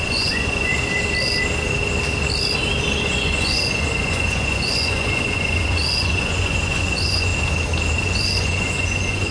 投64號縣道, 埔里鎮桃米里 - Insects and birds sounds
Birds singing, face the woods
Zoom H2n MS+ XY